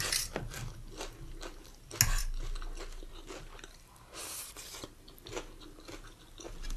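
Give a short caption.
A person chewing and crunching a mouthful of stir-fried chicken gizzards with rice and fresh herbs, up close: an irregular run of crackly chewing sounds with a few sharper, louder crunches.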